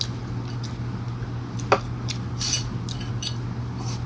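Scattered light clicks and ticks of metal chopsticks and a spoon against a ceramic soup bowl while eating chicken soup, with one sharper click about two seconds in and a small cluster of ticks near the middle, over a faint steady hum.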